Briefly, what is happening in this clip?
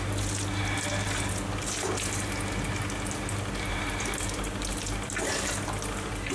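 Black bean noodles sizzling in a metal wok while wooden chopsticks stir and toss them, with scattered light knocks of the chopsticks against the pan over a low steady hum.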